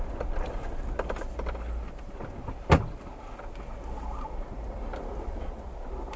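Jeep Wrangler driving over a rocky desert track: a steady low rumble of engine and tyres with scattered knocks and rattles, and one sharp bang about three seconds in.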